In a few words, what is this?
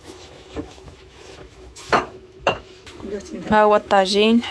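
kitchenware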